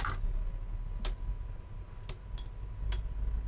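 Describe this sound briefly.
Sharp clicks and taps of a small power-supply circuit board being handled and set down on a hard bench.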